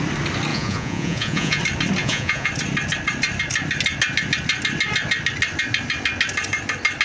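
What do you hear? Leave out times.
Light metal clicks of wire spokes and spoke nipples being handled as a motorcycle wheel is laced, over a steady low engine rumble.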